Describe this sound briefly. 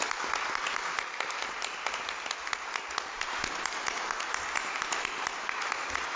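A hall audience giving a minute of applause in tribute.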